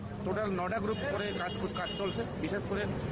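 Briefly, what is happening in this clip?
A man speaking in an outdoor interview, with steady street traffic noise underneath.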